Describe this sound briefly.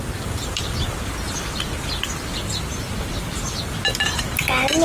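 Metal spoons clinking against ceramic bowls during eating: a few single clinks.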